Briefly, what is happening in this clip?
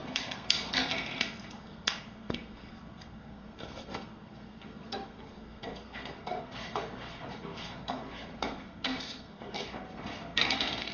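Metal spoon stirring milk in a stainless steel milk pot.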